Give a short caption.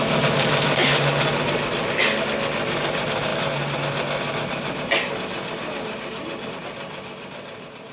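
Long-arm quilting machine running steadily with a low hum, slowly fading out.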